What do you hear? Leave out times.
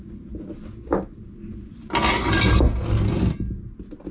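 Metal clinking and scraping.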